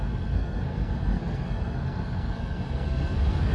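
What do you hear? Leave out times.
Optare Solo SR single-decker bus driving, heard from inside the cabin.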